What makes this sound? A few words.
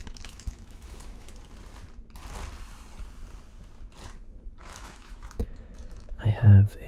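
plastic bag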